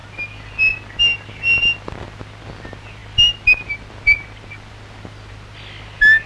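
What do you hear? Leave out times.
A person whistling a tune in short, separate notes that step up and down in pitch, with a few pauses between phrases. A faint steady low hum runs underneath.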